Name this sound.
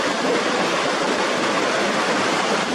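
waterfall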